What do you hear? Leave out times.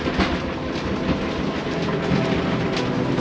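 Jeanneau Merry Fisher 895 motorboat running at speed, starting abruptly a moment in: a steady outboard engine hum under rushing wind and water, with irregular knocks of the hull against the chop.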